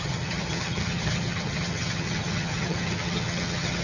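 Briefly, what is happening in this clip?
Avro Lancaster's Rolls-Royce Merlin V12 piston engines running steadily just after start-up: a loud, even, low drone.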